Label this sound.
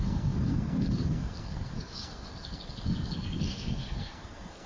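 crow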